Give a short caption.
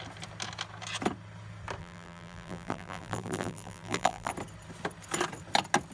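Skoda Fabia's hard plastic battery tray and trim cover being worked loose and lifted out of the engine bay: repeated clicks, knocks and rattles of plastic against plastic and metal.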